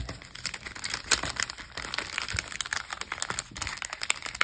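Clear plastic sticker sleeve crinkling as it is handled and lifted, a quick scatter of small crackles.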